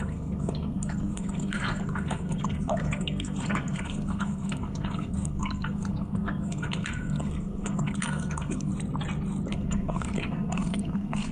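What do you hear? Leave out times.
Cat lapping water at a ceramic pet drinking fountain: a run of quick, irregular wet clicks from the tongue and the trickling water. Beneath them the fountain's pump hums steadily.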